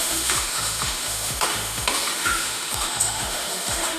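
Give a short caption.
Slotted spatula stirring and scraping diced potatoes, peas and onions frying in oil in a kadhai, with a steady sizzle and repeated clinks of the spatula against the pan.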